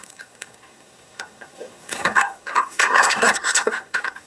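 Socket wrench ratcheting as the bolts of a stainless steel exhaust band clamp are tightened: light scattered ticks at first, then bursts of quick clicking from about two seconds in.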